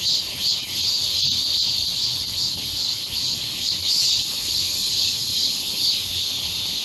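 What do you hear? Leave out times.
A chorus of cicadas singing in the trees: a dense, high buzzing that pulses rapidly and swells and eases slightly in loudness.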